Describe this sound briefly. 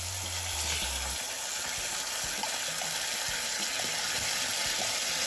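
Garlic, onion and tomato sizzling steadily in oil in a stainless pan as canned sardines in tomato sauce are poured in from the can.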